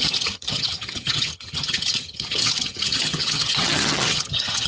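Clear cellophane basket wrap crinkling and crackling unevenly as hands work at it, with a few brief gaps.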